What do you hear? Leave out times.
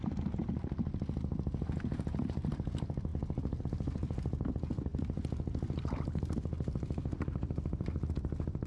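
Small boat engine running steadily with a fast, even chugging beat, under the rustle and clatter of a net full of fish being shaken out into a plastic drum.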